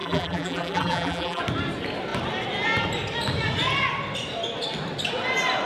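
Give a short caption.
Basketball being dribbled on a hardwood gym floor amid the chatter of a crowd of voices.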